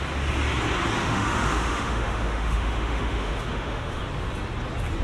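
A car passing on a wet street: the hiss of its tyres swells to its loudest about one and a half seconds in and then fades, over a steady low rumble.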